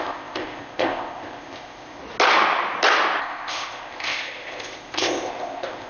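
Sharp knocks and slaps of drill rifles being handled during rifle drill: a series of separate impacts, some in unison, echoing in a large gym, the loudest two about two and two and a half seconds in.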